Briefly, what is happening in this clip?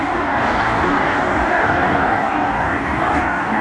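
Steady motorway traffic noise: a continuous rush of vehicles going by, with no single engine standing out.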